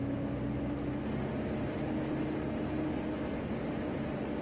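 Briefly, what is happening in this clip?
Volvo B7TL's engine cooling fan whining steadily, the hoover-like sound these buses are known for, over the diesel engine running underneath.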